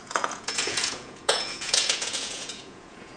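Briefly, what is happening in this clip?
Small metal hardware clinking and jingling: a couple of light clicks.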